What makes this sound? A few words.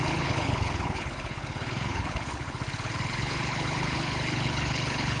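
vehicle engine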